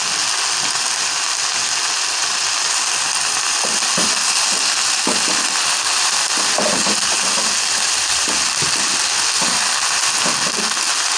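Shredded cabbage, vegetables and chicken sizzling in hot oil in a frying pan, with a spatula stirring and scraping through them from about three and a half seconds in.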